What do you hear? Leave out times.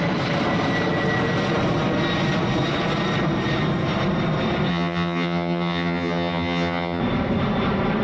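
Boeing 767 freighter's twin jet engines at go-around thrust as the airliner climbs away.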